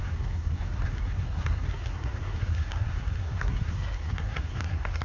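Spring rain falling, with scattered sharp raindrop ticks, several of them close together in the second half, over a steady low rumble.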